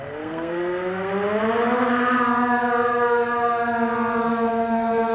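Skydio 2 quadcopter's motors and propellers spinning up at takeoff: a hum that rises in pitch over about two seconds as the drone lifts off, then holds a steady hover tone.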